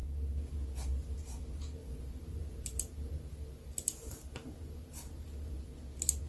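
About a dozen irregularly spaced clicks of a laptop's pointer as menus and dialogs are opened, over a low steady hum.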